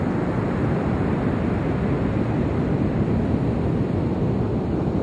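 Ocean surf breaking and washing onto a beach in a steady rush, with wind on the microphone.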